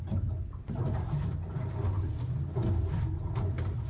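Gusty low rumble of wind on the microphone aboard a small fishing boat rocking in passing wakes, with a couple of sharp knocks.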